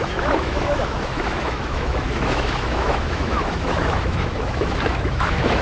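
Windy seaside ambience: wind buffeting the microphone with a steady low rumble over the wash of the sea.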